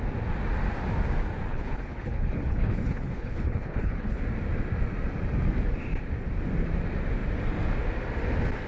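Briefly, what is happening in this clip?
Strong wind rushing and buffeting over the microphone of a camera on an electric bike moving at road speed. It makes a steady, rough rumble, with road noise under it.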